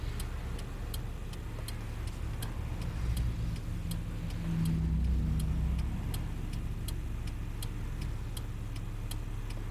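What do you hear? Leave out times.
Car interior noise while driving.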